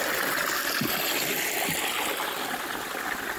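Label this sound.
stream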